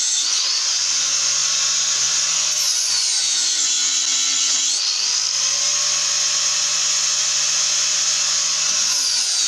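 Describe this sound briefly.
Angle grinder with a large disc grinding a steel axe head: a loud, steady high whine whose pitch sags again and again as the disc is pressed into the metal and picks back up as pressure eases.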